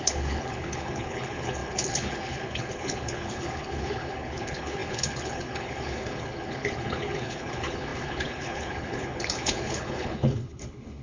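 Bathroom sink tap running steadily, with a few light clicks and knocks, stopping shortly before the end.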